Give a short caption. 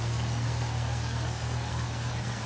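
Outdoor background: a steady low engine hum under an even hiss, the sound of traffic on a nearby road.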